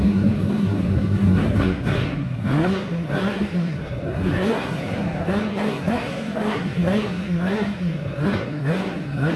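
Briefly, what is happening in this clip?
Turbocharged three-rotor rotary engine of a Mazda RX8 drift car idling steadily.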